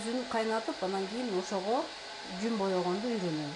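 A woman's voice speaking quietly, over a steady faint hiss.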